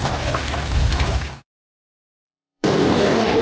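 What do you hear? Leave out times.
Tiered stone courtyard fountain running, water trickling and splashing steadily into its basin, over a steady low rumble.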